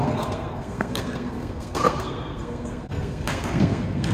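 Badminton rally: sharp racket-on-shuttlecock hits about two seconds apart, with thuds of footwork on the wooden court and voices from nearby courts echoing in a large gym hall.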